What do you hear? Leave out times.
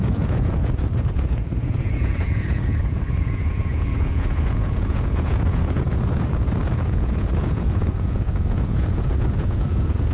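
Rental kart engine running hard at racing speed, heard from the driver's seat with wind buffeting the microphone.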